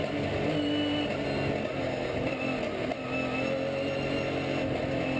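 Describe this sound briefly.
Porsche 911 GT3 Cup race car's flat-six engine at racing speed, heard from inside the cockpit. Its pitch climbs under acceleration and drops off as the car slows for corners, several times over.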